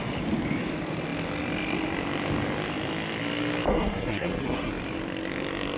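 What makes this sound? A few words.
engine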